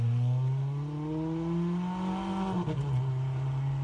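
Ferrari F430's V8 accelerating away, its note climbing steadily, then dropping for an upshift about three seconds in and carrying on at a steady pitch.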